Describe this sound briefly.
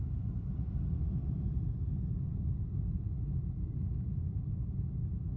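Inside the cabin of a Boeing 747-400: the engines run at low power with a steady hum and low rumble.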